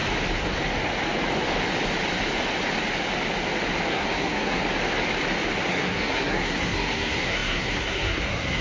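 Steady rush of water pouring over a dam's overflow crest in a spillway cascade.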